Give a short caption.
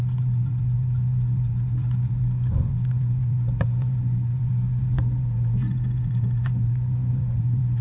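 A steady low hum, with a few faint clicks and taps over it.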